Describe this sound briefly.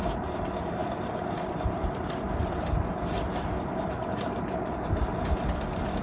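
TEAC A-630 cassette deck's tape transport running: a faint, steady mechanical whir, with irregular low thuds scattered through.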